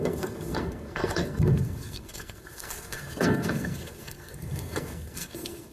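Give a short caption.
Front brake caliper being slid over the brake pads onto its bracket by hand: metal scraping and clunking.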